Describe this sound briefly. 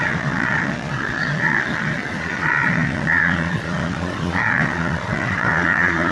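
Two puppies play-fighting, giving a string of short, irregular high yaps and squeals.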